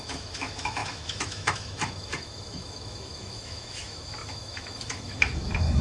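Crickets chirping steadily, with scattered faint clicks. Near the end a rush of noise swells up loud and cuts off abruptly.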